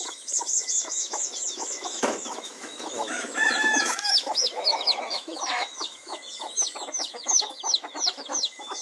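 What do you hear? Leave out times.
Small chicks peeping over and over while hens cluck as they feed.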